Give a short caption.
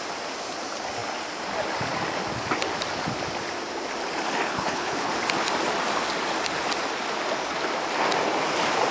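Small sea waves washing against a rocky shore, a steady rushing splash that swells and eases gently.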